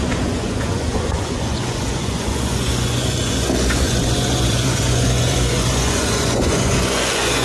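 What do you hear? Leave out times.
Street traffic: a motor vehicle passing close by.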